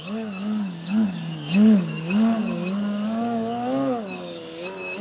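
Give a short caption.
RC aerobatic plane's motor and propeller.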